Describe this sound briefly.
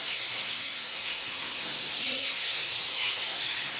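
Soft bird cooing.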